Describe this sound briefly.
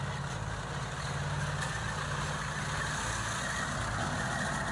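Motor vehicle engines running hard over rough ground, a tracked armoured transporter-tractor and a Lada Niva. The engine note is loud and shifts in pitch in steps.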